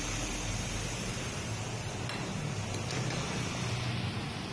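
Steady machine hum, like a fan or motor running, with a few light clicks a little over two seconds in and around three seconds in.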